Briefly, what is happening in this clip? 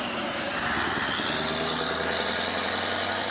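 Heavy diesel trucks with loud exhaust pipes revving hard while their drive wheels spin in smoky burnouts, one truck after another. A high whistle glides down during the first truck's run and rises and falls during the next.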